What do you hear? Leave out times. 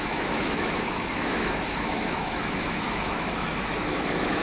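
Steady rushing of aquarium water circulation, the filter pump and running water giving an even hiss.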